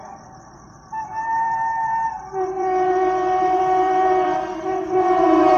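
Horn of the approaching Howrah Amritsar Mail's electric locomotive: a short higher blast about half a second in, then a long two-note horn from about halfway, getting louder toward the end as the train nears.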